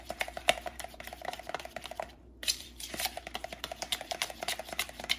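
A metal fork beating thick Greek yogurt and sugar in a plastic tub, clicking and scraping rapidly against the tub's sides, with a brief pause a little over two seconds in. The sugar is being worked in until it dissolves and the yogurt turns smooth.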